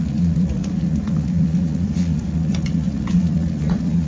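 Meat sizzling on a hot flat-top griddle, with scattered sharp clicks from metal tongs and a spatula being worked among the food. A steady low hum runs underneath.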